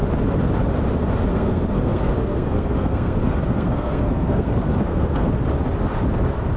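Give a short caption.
Steady wind rush over the microphone with the road and engine noise of a motorcycle riding along.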